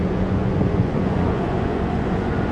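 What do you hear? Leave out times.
A ferry's engines running with a steady low drone and hum.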